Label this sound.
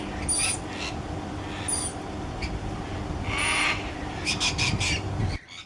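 cockatoo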